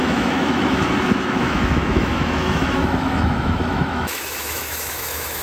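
Tractor engine running steadily as the tractor drives with its rotary cutter. About two-thirds of the way in it cuts abruptly to the steady hiss of a garden hose spraying water onto the radiator screen, washing out the dust that was clogging it.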